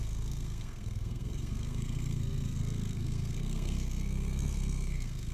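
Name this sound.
motorcycle engine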